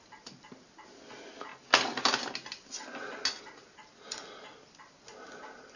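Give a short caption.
Light metallic clicks and clinks of small steel calculator parts, screws and a screwdriver being handled on a stainless steel tray.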